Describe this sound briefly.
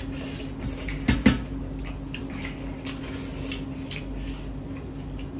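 Eating sounds: people chewing and smacking while fingers work food on steel plates. There are scattered soft clicks and squishes.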